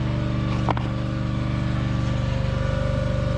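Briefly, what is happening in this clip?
An engine running steadily at an even pitch.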